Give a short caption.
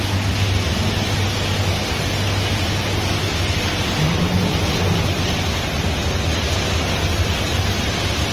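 HOMAG Weeke Vantage 100 CNC machining centre running with its dust extraction: a steady low hum under an even rush of air, with no separate cuts or knocks standing out.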